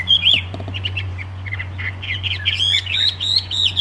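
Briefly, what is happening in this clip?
A songbird singing long, rapid runs of quick rising and falling whistled notes and trills.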